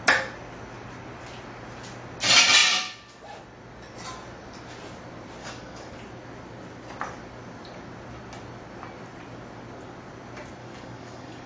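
A metal knife clinking and scraping against the stainless-steel chute and bowl of an electric tomato mill: a sharp clink just under half a second in, then a ringing metallic rattle lasting about a second around two and a half seconds in, with a few lighter clicks after. A steady low hum runs underneath.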